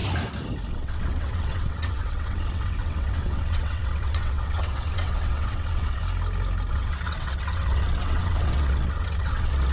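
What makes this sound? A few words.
truck engine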